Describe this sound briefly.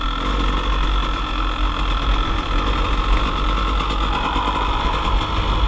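Two-stroke dirt bike engine running while being ridden, with wind rumbling on the microphone.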